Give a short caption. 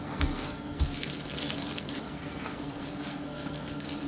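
Plastic cling film rustling and crinkling as hands handle a wrapped slab of cookie dough on a plastic cutting board.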